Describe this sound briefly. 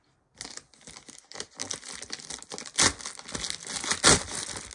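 Plastic bubble mailer being crinkled and torn open by hand.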